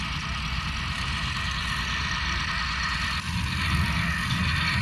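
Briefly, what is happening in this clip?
Large-scale radio-controlled model tanks running across grass.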